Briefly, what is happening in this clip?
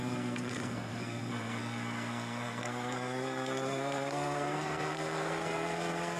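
Motorcycle engine running through tight low-speed turns.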